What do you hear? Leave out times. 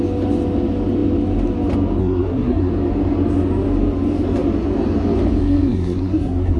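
John Deere 350G excavator's diesel engine running steadily under working load, heard from inside the cab. A faint hydraulic whine rises and falls in pitch now and then as the boom and bucket move.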